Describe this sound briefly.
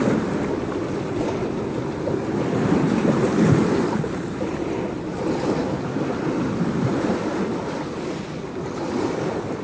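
Ocean surf.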